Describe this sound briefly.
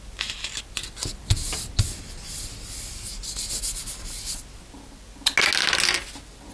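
Paper being laid down and pressed flat by hand on a cutting mat: faint rustling with two light taps.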